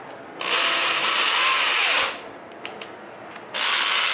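Electric drill with the engine-starter attachment in its chuck, run twice with no load, each run lasting about one and a half to two seconds.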